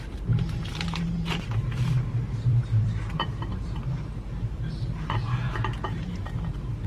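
Light kitchen handling: a paper snack pouch rustling as a rice chip is pulled out, then a few sharp clinks and taps against a ceramic plate as the chip is pushed into the salad.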